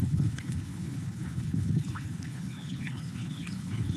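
Muddy water sloshing and dripping around a woven bamboo fishing basket worked in a rice-paddy channel, over a low uneven rumble, with a few faint high chirps scattered through.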